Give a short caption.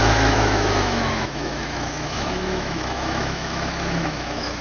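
Diesel engine of a Case 580E backhoe loader running under load while its front bucket pushes a wooden shed over gravel.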